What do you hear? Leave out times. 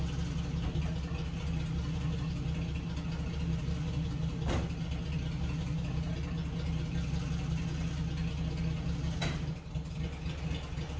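1976 AMC Gremlin's engine running at idle.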